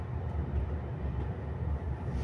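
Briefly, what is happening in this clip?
TSR electric multiple unit running at speed through a tunnel, heard from inside the carriage: a loud, steady rumble of wheels on the track.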